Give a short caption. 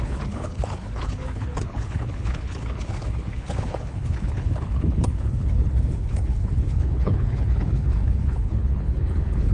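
Car driving on a rough, narrow mountain road: a steady low rumble with scattered knocks and rattles.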